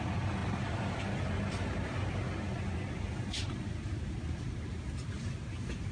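Steady low hum of a grocery store's background noise, with a few faint clicks.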